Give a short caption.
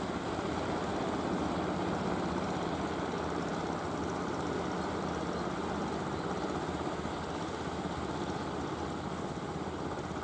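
Motorised wooden fishing boat's engine running steadily under way, with the rush of its bow wave.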